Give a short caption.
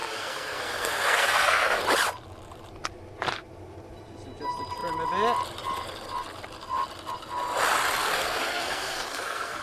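WLToys 124019 RC buggy's brushed electric motor and gearbox whining as the car speeds past on tarmac several times, the whine rising and falling in pitch as it comes toward the camera and goes away.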